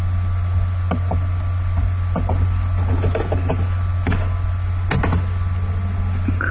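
Keystrokes on a computer keyboard: irregular light taps, a few louder ones about halfway through, over a steady low hum.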